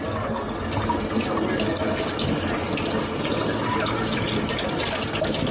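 Kitchen tap running steadily into a sink as raw pork chops are rinsed under it, starting with a sharp knock.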